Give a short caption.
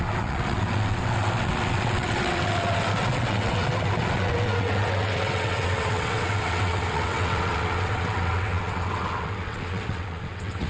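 Regional diesel multiple unit passing close by: a steady low engine drone with wheel and rail noise, its pitch dropping as it goes past.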